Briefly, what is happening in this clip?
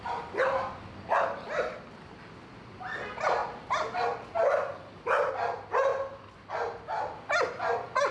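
Pit bulls barking repeatedly in short, sharp barks.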